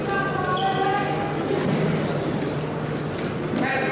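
Sports hall background: distant voices talking, with a single thump about two seconds in, over a steady low hum.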